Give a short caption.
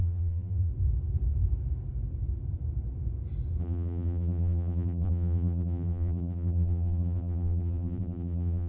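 Road and wind noise inside a Ram ProMaster camper van's cab while driving on a snow-covered highway in strong wind: a loud, steady rumble.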